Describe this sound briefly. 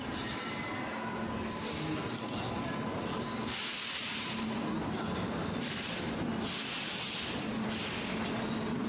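Indian Railways WAP-7 electric locomotive rolling into the platform at the head of passenger coaches: steady wheel rumble with a low hum and several bursts of hiss.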